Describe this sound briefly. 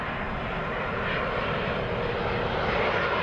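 Airbus A330's twin jet engines on landing approach, passing low overhead.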